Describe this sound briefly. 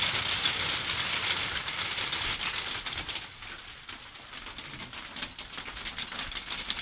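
Hail falling hard on gravel-surfaced paving slabs and lawn: a dense, steady clatter of hailstones striking the ground.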